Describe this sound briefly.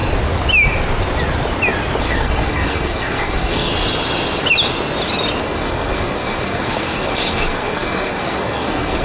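Forest nature ambience: scattered short, high bird chirps that come in small bunches, over a steady high-pitched drone.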